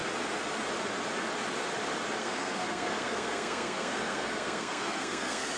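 TIG welding arc burning on stainless steel under an automatic seam welder: a steady, even hiss with no breaks.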